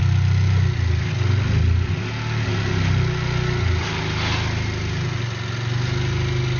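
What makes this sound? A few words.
car engine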